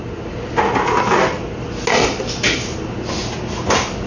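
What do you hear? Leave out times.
White plastic lids being set onto plastic honey pails by hand: a series of about ten short plastic knocks and clatters, irregularly spaced.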